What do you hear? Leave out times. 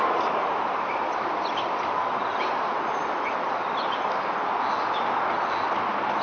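Steady, distant drone of a De Havilland Dash 8-300's Pratt & Whitney PW123 turboprops climbing overhead.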